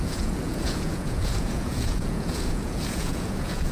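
Footsteps crunching through dry leaf litter and brushing through undergrowth, about two steps a second, over a low rumble of wind buffeting the microphone.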